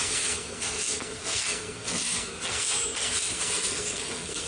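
Squid curry simmering under an aluminium lid: soft, irregular hissing and sputtering bursts every half second or so as it bubbles, over a faint steady hum.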